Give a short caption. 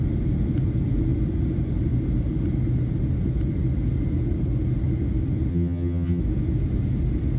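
Steady low rumble of an airliner's jet engines and airflow, heard inside the passenger cabin in flight.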